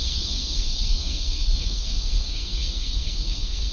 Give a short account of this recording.
Near the airport, traffic sound, Cicada cry, MRT train passes, The plane took off